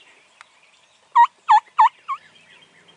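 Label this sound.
wild turkey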